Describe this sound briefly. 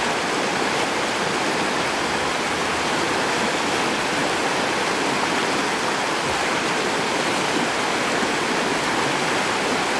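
A swollen, muddy creek rushing steadily, still running high after a flood.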